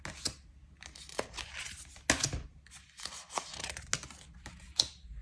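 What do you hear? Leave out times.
Oracle cards being handled and slid one off another in the hands: faint, irregular swishes of card on card with small clicks.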